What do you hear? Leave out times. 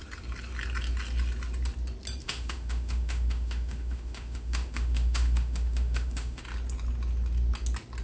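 Wire whisk beating eggs and sugar in a ceramic bowl.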